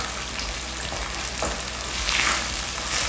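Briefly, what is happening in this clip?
Cream just poured over sautéed mushrooms sizzling in a nonstick frying pan. A wooden spoon stirs and knocks against the pan now and then.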